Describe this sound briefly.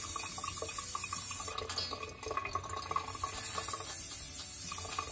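Water from a mixer tap running steadily with a hiss while the tap is leaking around the stem of its valve cartridge.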